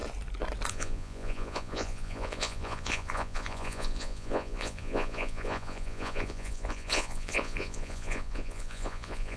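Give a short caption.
Close-miked eating: a person biting and chewing braised food, with a continuous run of sharp, irregular crunches.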